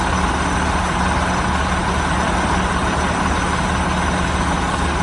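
Car engine idling steadily, a low even hum heard from inside the car's cabin.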